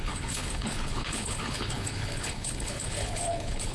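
Black Labrador retriever giving a brief, steady whine about three seconds in while its wet coat is scrubbed by hand, with scattered small wet clicks and splashes.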